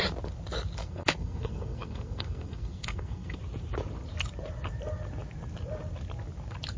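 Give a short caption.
Close-miked chewing and biting of chicken neck adobo, with many short wet clicks and smacks and some crunching.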